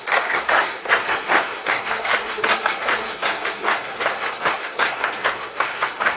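A crowd clapping in applause, with many sharp individual claps close by.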